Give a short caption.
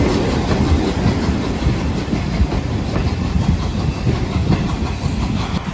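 Mk1 passenger coaches rolling past close by: a steady rumble of wheels on rail with repeated sharp clicks as the wheels cross the rail joints.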